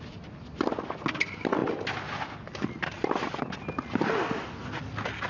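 Scattered applause from a small crowd, irregular sharp claps starting about half a second in after a winning point.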